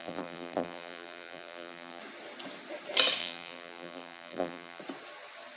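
Fork and knife scraping and clinking against an amber glass plate while cutting food: a handful of short, separate scrapes, the loudest a little past halfway through.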